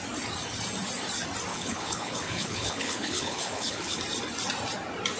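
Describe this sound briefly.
A wire whisk beating a liquid egg-and-milk batter in a stainless steel bowl.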